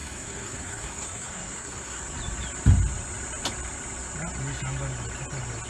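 Steady high-pitched insect buzz over a low rumble, with one dull thump about two and a half seconds in.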